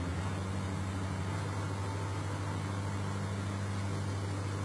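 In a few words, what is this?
tractor engine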